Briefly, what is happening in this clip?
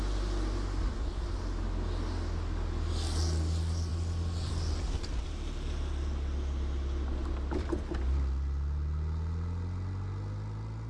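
BMW Z4 E85 roadster running on the road with a steady low rumble.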